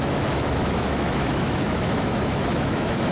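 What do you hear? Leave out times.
Just Aircraft SuperSTOL XL light aircraft in flight: its engine and propeller drone steadily under a constant rush of air noise, with a steady low hum.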